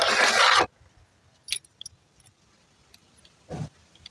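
Metal drill bits and tools rattling and jangling as they are handled during a bit change, in a burst of about a second at the start. A few light clicks and a short rattle follow near the end.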